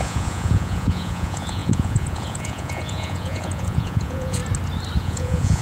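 Drinking water from a plastic bottle: soft, irregular low gulps and knocks spread over several seconds.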